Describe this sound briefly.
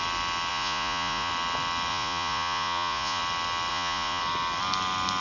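FK Irons Xion S rotary permanent-makeup machine motor running, a faint steady electric hum. Its pitch steps up a few times as the battery pack's voltage is raised in half-volt steps.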